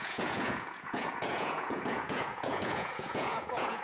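Aerial fireworks going off in quick succession: a rapid string of sharp bangs and pops, about three or four a second.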